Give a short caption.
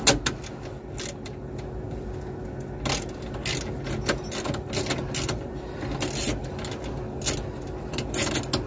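Ratchet wrench with a deep socket clicking in short irregular runs as a nut is worked loose, with metal tool clinks.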